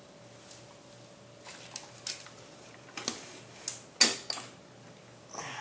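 Scattered light clicks and taps of small hard parts being handled while a CPU water block and its mounting hardware are fitted onto a motherboard, the loudest a little after four seconds in, over a faint steady hum.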